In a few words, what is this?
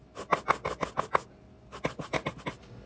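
power tool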